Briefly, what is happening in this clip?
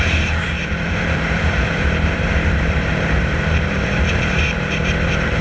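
Kawasaki ER-6n's parallel-twin engine running steadily at a highway cruise of about 120 to 130 km/h, mixed with steady wind noise.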